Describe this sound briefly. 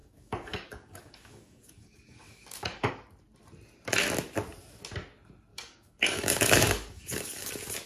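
A deck of tarot cards being handled and shuffled on a wooden table: a few light taps and clicks.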